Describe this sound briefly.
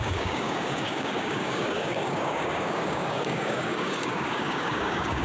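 Steady rush of a stream, with light rustling of fern fronds being handled.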